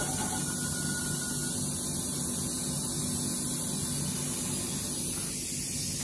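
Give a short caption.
Renfe Civia class 463 electric multiple unit with Trainelec traction equipment pulling out.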